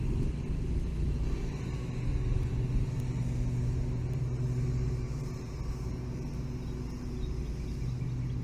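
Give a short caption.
A steady low hum of a running engine or motor.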